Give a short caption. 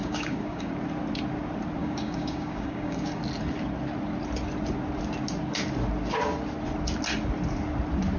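Pani puri being eaten at speed: crisp hollow puri shells cracked open with the fingers and filled from small steel bowls, with scattered clicks and crunches and wet squishy chewing, over a steady low hum.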